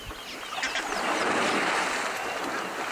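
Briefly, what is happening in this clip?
African elephants splashing and wallowing in a dam, the water sloshing louder in a couple of spells, over many short, high bird calls.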